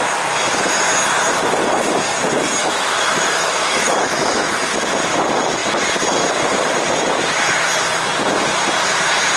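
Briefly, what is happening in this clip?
Jet engines of a four-engined Boeing 747-400F freighter passing low on approach and landing.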